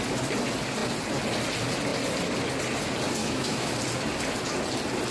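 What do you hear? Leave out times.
Steady rain falling, with water running off the roof eaves onto the ground.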